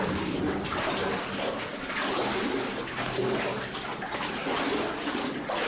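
Legs in chest waders wading through knee-deep water in a flooded mine tunnel, the water sloshing and splashing with each stride about once a second.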